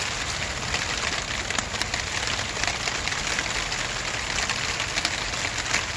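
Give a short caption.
Steady rain falling, a dense patter of drops that keeps an even level throughout.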